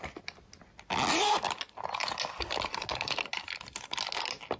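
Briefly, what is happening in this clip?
Hands squishing and pressing slime mixed with soft clay pieces in a glass bowl, making a run of sticky clicks and squelches with denser stretches of squishing.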